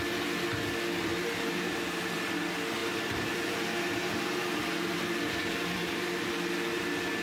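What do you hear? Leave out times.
iRobot Roomba robot vacuum running across a tile floor: a steady motor and fan hum with a few fixed tones.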